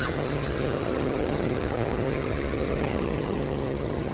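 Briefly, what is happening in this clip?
Ocean surf washing and breaking up onto a sandy beach, with wind buffeting the microphone.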